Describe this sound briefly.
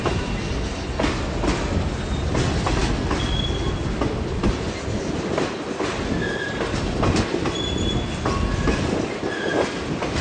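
Freight cars rolling steadily past: a continuous low rumble of boxcars and lumber-loaded centerbeam flatcars, with rapid clicking from the wheels and short, high wheel squeals again and again.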